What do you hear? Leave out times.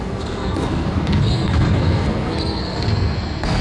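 Basketball game on a hardwood court: the ball bouncing and sneakers squeaking in high, held tones, echoing in a large sports hall.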